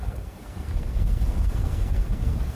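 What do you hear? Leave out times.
Wind gusting across the microphone in uneven low rumbles, with choppy waves lapping against the boat.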